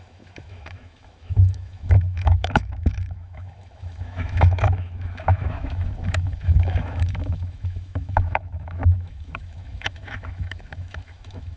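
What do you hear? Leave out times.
Muffled underwater noise picked up through a camera's waterproof housing: a low, uneven rumble of moving water, with scattered clicks and knocks throughout.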